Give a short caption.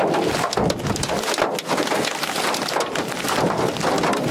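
Large hail coming down hard, a dense, unbroken clatter of hard hailstones striking over a steady rush of rain.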